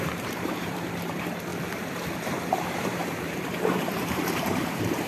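Calm sea water lapping and washing against shore rocks, a steady low wash with a few small splashes.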